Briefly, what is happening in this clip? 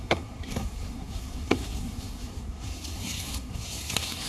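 Dry plant stalks and straw rustling and crackling as they are pulled and forked off a compost pile.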